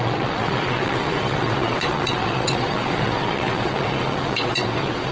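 A metal spoon clinking against a glass jar while scooping giardiniera out of it: three light clinks about two seconds in, then two more about four and a half seconds in, over a steady low hum.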